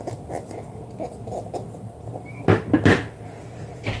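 A Stampin' Pad ink pad's plastic case is handled with faint rustles, then clacks sharply twice, about half a second apart, as it is snapped shut and set down on the table.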